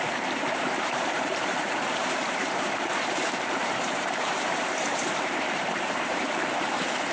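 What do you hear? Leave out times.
River water flowing steadily, an even, unbroken sound of running water.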